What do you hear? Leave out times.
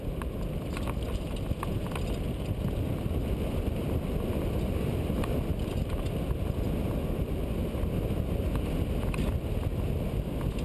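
Wind rushing over a helmet-mounted action camera's microphone as a mountain bike rolls fast down a dirt singletrack, with clicks and knocks from the bike rattling over rough ground.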